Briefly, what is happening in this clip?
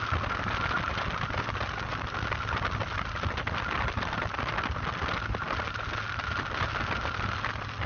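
Cruiser motorcycle running at steady cruising speed, with engine rumble under a constant rush of wind and road noise.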